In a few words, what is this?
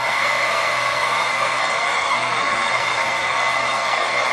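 hair dryer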